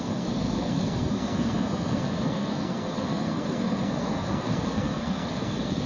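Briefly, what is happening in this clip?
Small waves breaking and washing up a sandy beach: a steady rushing surf that swells slowly in loudness a couple of times.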